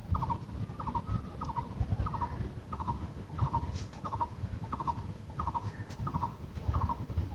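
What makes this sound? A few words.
animal call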